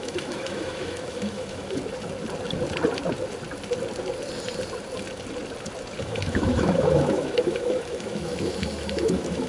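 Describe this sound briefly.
Scuba diver breathing through a regulator underwater.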